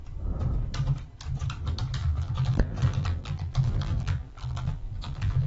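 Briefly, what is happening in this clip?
Typing on a computer keyboard: a run of quick, uneven key clicks.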